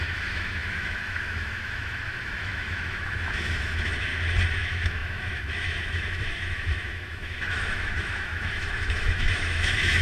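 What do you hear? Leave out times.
Wind rumbling on the microphone of a camera riding along on a moving mountain bike.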